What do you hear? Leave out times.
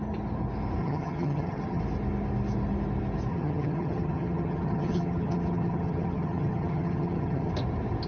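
Steady running noise of a vehicle driving along a highway: a low engine hum and road noise, with light ticks and rattles throughout.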